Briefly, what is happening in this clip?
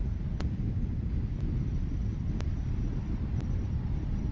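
A car driving at steady speed: an even low rumble of road and engine noise.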